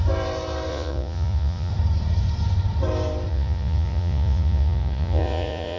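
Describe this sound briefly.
Florida East Coast Railway diesel freight train running across a trestle with a steady low rumble.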